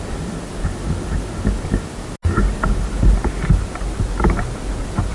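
Body-worn action camera jostled by a person's steps: dull, irregular low thumps and clothing rustling against the microphone, broken by a brief dropout a little under two and a half seconds in.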